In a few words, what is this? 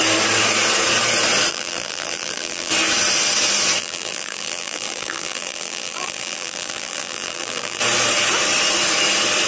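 bandsaw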